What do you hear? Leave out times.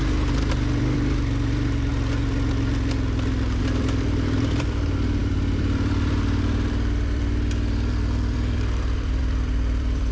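KTM 1290 Super Adventure R's V-twin engine pulling at low revs up a rough dirt track, the throttle rising and easing a little, with scattered knocks and rattles from the bike over the rocks and ruts.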